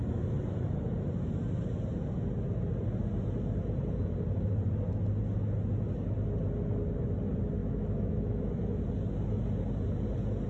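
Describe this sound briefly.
Miami Metromover rubber-tired people-mover car running along its guideway, heard from inside the front car: a steady low rumble.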